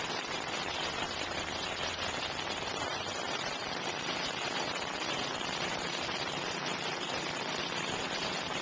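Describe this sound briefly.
Heavy rain pelting standing floodwater on pavement: a dense, steady hiss full of small ticks.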